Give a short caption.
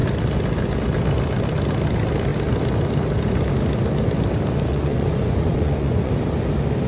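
Piston-engine propeller aircraft running on the flight line.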